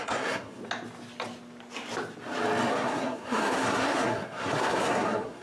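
Wooden jig fence being swung and slid across an MDF bandsaw table, wood scraping on wood in three drawn-out strokes after a few light knocks and clicks. The sound cuts off suddenly near the end.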